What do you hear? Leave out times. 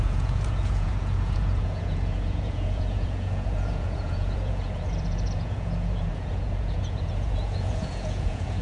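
Outdoor background.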